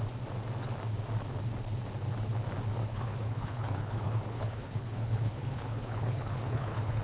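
Steady wind and rolling noise on a bicycle helmet camera's microphone while riding along a paved path, under a constant low hum.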